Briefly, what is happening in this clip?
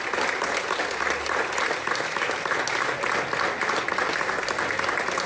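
Audience applauding.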